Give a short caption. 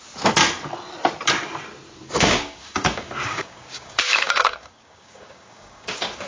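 A jigsaw runs steadily with a high whine while cutting plywood.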